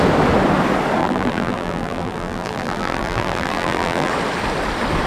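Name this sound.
surf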